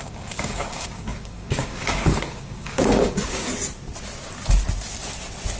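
Handling noise from a pair of running shoes: soft knocks and rustles as they are turned over and set down on a bedspread, with one sharper thump about halfway through.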